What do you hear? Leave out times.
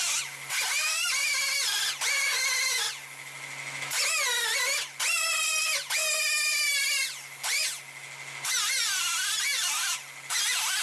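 Sander with a 36-grit disc grinding paint off small hail dents down to bare metal, its whine sliding up and down in pitch as it is pressed onto and lifted off each spot.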